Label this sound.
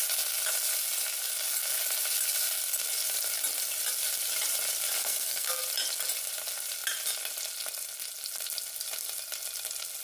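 frying food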